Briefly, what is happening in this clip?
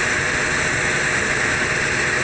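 TIG welding arc on a Monel 400 pipe root pass, running with a steady hiss as the torch walks through the tack.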